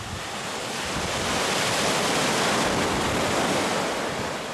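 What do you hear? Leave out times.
Mediterranean surf washing up a sandy beach.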